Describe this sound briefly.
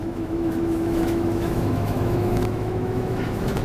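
Interior noise of an Alexander Dennis Enviro200 MMC single-deck bus under way.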